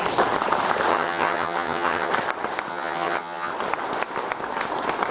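Audience applauding, breaking out all at once and going on steadily.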